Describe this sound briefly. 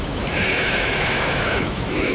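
A man breathing audibly through his nose close to the microphone, several slow breaths.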